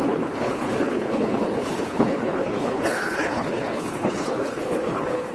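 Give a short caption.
Keio 8000 series train running, heard from inside the car directly above its Hitachi GTO-VVVF inverter.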